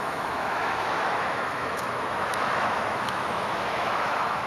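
Steady outdoor road-traffic noise, with a few faint ticks a couple of seconds in.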